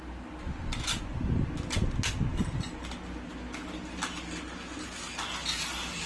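A small plastic toy car is pushed and handled on a floor mat, giving a few sharp clicks and a low rolling rumble about a second in. A room fan hums steadily underneath.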